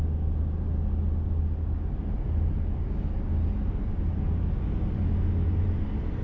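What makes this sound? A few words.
vehicle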